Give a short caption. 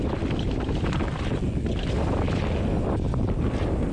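Mountain bike ridden fast down a dirt trail, heard through a GoPro: wind rushes over the microphone while the tyres roll on the dirt and the bike rattles, with many sharp knocks over bumps.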